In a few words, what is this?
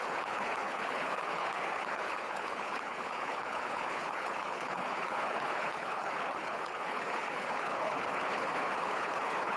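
applause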